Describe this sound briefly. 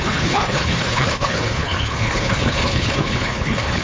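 Engine running steadily.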